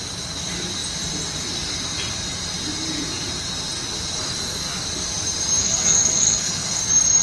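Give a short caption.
Steady, high-pitched chorus of chirping insects.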